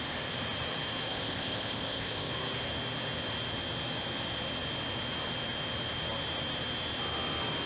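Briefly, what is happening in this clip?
Steady rushing noise of the air handling in an aircraft paint hangar, with two faint high whistles running through it.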